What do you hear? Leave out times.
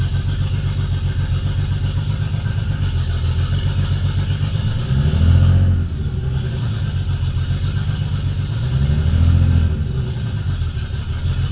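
BMW 335i's N54 twin-turbo inline-six, a freshly swapped replacement engine, idling on one of its first runs with the exhaust not hooked up, heard from inside the cabin.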